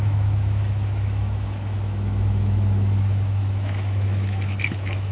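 Steady low rumble or hum, with a few brief high chirps or clicks about three and a half to four and a half seconds in.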